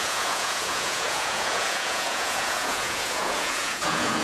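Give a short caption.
Water jet from an Akron severe-duty monitor rushing steadily as it blasts a crawler dozer's tracks and blade, spray spattering off the steel and the concrete.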